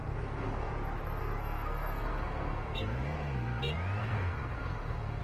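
Motorcycle riding noise: heavy wind rush over the rider's camera, with the superbike's engine running underneath, its pitch rising and falling a few times in the second half.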